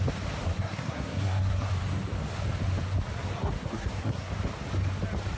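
Mercury outboard motor running steadily at speed as the boat tows a tube, with the rush of churning wake water and wind buffeting the microphone in irregular thumps.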